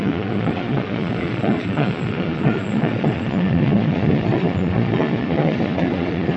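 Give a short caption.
Pakistan Railways passenger train running along the track: steady wheel-on-rail rumble with a clickety-clack over the rail joints.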